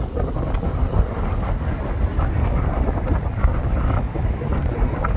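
Strong sea wind buffeting the microphone as a steady low rumble, over the wash of rough surf breaking on the beach.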